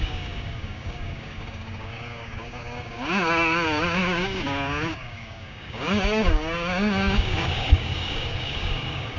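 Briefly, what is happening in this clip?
Suzuki RM125 single-cylinder two-stroke motocross engine ridden hard, its pitch sweeping up through the revs again and again and dropping back between pulls.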